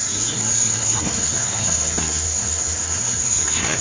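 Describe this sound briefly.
Steady, high-pitched chorus of insects in a summer garden, with a low, steady rumble underneath.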